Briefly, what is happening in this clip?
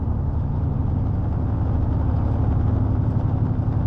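Diesel semi-truck engine running as the truck drives, heard from inside the cab as a steady low drone mixed with road noise.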